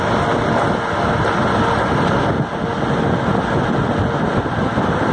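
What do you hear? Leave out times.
Steady rushing background noise, with a few sharp taps from a baby slapping a small toy drum.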